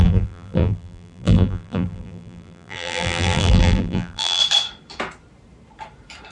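Cordless impact driver run in a short burst of about a second against a lag bolt in a ceiling mount, followed by a brief second spurt, after several sharp knocks and clicks of the bolt and bracket being handled.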